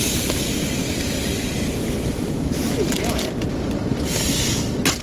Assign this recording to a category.
Sound effects > Objects / House appliances